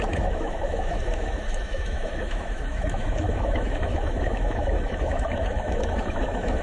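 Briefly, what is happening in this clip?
Underwater ambience heard through a camera's housing: a steady, muffled water rush with scattered faint clicks.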